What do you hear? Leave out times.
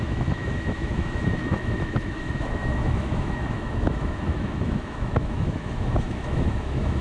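Wind buffeting the microphone over the steady running of a Piaggio Beverly 300 scooter's single-cylinder engine and road noise while riding.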